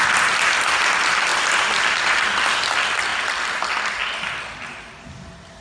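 Audience applauding, the clapping dying away about five seconds in.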